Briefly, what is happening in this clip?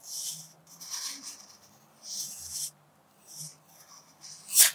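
Graphite pencil scratching across paper in separate writing strokes while cursive letters are formed, each stroke a short dry scratch.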